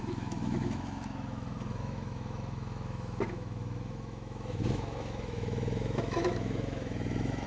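JSB MS-TE113 mini excavator's small engine running steadily as the machine works. A sharp knock comes about three seconds in, and more knocks and scraping follow near the end as the bucket shifts concrete path slabs.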